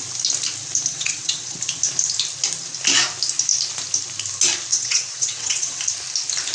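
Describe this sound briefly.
Gram-flour pakoras deep-frying in hot oil in a kadai on a low flame: a steady sizzle full of small crackles, with a few louder pops.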